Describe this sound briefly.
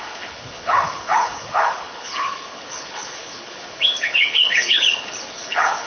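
Red-whiskered bulbuls singing.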